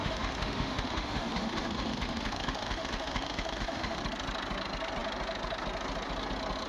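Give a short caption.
Small farm tractor's diesel engine running close by with a fast, even knocking beat as it is driven over rough dirt ground.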